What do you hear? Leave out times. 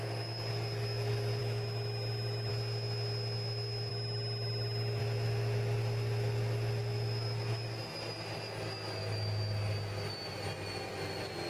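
Fadal 3016 vertical machining center's spindle running with a loud, steady high-pitched whine over a low hum.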